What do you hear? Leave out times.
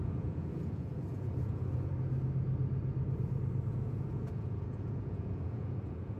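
A car's engine and road noise heard from inside the cabin while driving.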